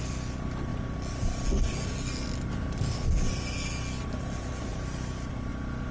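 Fishing reel being cranked in spurts, about a second at a time, while a fish is pumped up on a bent rod, over the steady hum of an idling outboard motor. A few dull thumps come through.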